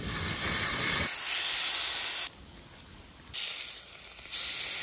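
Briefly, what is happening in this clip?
Hot food sizzling with a steady hiss, in four stretches that each cut in and out abruptly.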